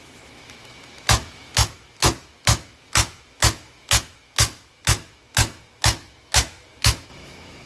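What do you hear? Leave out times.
A hammer striking a Kenmore canister vacuum cleaner over and over to break a piece off it.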